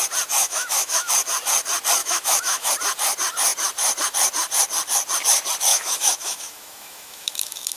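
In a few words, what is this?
hand saw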